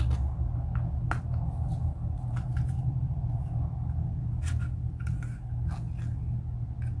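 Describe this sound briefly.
Small scissors snipping and clicking as they cut open a small toy container's wrapping: scattered faint snips over a low, steady hum.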